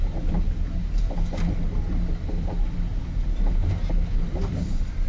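Fishing boat at sea: a steady low rumble of water and wind against the hull, with scattered small knocks.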